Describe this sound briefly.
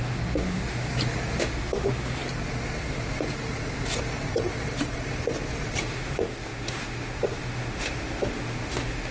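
Light plastic cups being set down and stacked upside down on brick paving, one after another.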